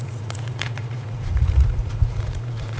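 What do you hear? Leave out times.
Hands crushing and crumbling blocks of reformed gym chalk.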